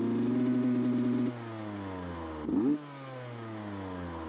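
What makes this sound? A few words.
motorcycle engine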